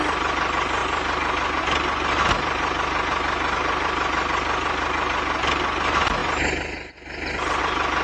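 Tractor engine running steadily with an even, low chug. It briefly drops away for a moment about seven seconds in.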